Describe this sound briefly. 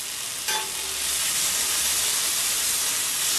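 Bacon-wrapped chicken fillet sizzling on a ribbed grill plate, a steady frying hiss.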